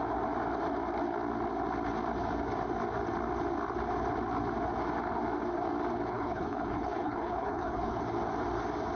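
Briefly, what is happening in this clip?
Mi-8-family twin-turbine military transport helicopter hovering low and settling toward the ground. Its rotor and turbine noise holds at a steady, loud level, with a thin steady whine above it.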